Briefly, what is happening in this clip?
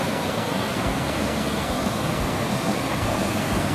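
Waterfall cascading over rocks into a pool: a loud, steady rush of falling water.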